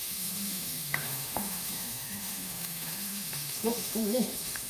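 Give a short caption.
Diced meat, crushed garlic and sliced red onion sizzling steadily as they sauté in hot oil in a wok, stirred with a wooden spatula.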